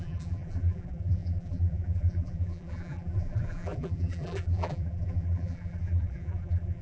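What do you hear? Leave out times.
Truck engine running steadily, heard from inside the cab as a low drone while the truck drives slowly, with scattered short knocks and rattles.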